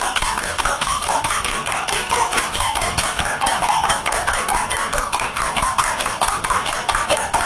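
Metal spoon beating eggs in a glass mixing bowl: fast, steady clinking of the spoon against the glass, several strokes a second, stopping just before the end.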